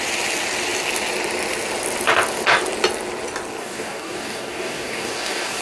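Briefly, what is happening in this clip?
A chopped vegetable mixture sizzling gently in a frying pan as it is stirred with a silicone spatula.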